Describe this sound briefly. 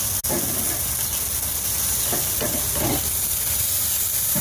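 Chicken thighs sizzling over high heat on the grate of a Char-Griller Akorn kamado grill.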